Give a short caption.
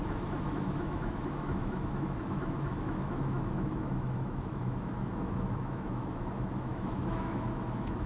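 Car cruising on an expressway: steady engine drone and tyre rumble at an even speed.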